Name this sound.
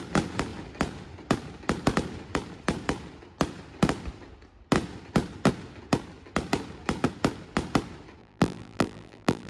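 fireworks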